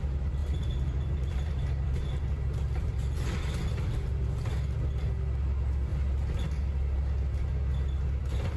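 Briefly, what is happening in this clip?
Interior of an Alexander Dennis Enviro400 MMC diesel double-decker bus on the move: a loud, steady low rumble of engine and road noise through the cabin, with occasional knocks and rattles.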